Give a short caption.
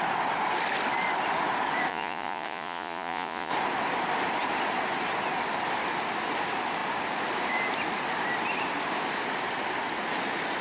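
Steady rushing of a fast-flowing river, with a few short runs of faint high-pitched chirps and a couple of light knocks.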